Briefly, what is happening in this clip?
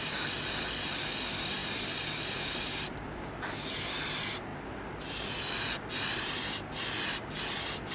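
Gravity-feed airbrush spraying paint.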